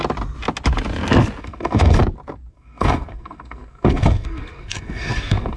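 Plastic dash trim on a Jeep Wrangler JK's center stack knocking, clicking and rattling as it is tugged and pried by hand. There is a louder thump about two seconds in and another near the end.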